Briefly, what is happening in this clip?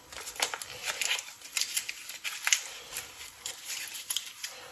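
Foil butter wrapper crinkling as it is handled and folded.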